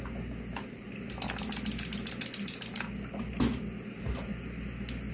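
Small plastic clicks from hands handling things at a keyboard: a quick, even run of clicks lasting about two seconds, then one sharp knock about three and a half seconds in, the loudest sound, and a softer knock and a few stray clicks after it.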